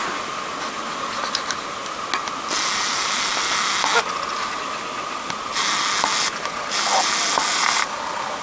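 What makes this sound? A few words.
geese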